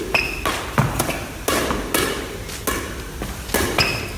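A ball being knocked up into the air again and again by hand, a sharp slap at each hit, roughly every half second, with a little echo from a sports hall.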